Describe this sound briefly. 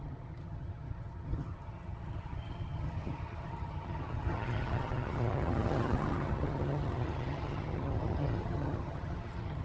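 Wind buffeting the microphone during a snowstorm.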